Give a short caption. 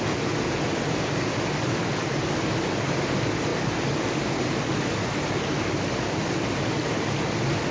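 Mountain creek rushing and splashing over boulders in a small cascade: a steady, unbroken rush of water.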